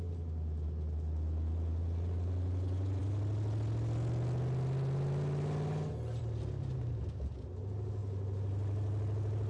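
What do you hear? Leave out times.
A 1968 Camaro SS's LSX V8 engine pulling away from a stop, heard from inside the cabin.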